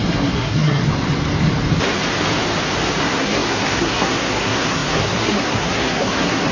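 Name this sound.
water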